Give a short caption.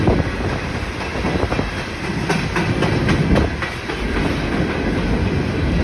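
Freight train of open hopper cars rolling past.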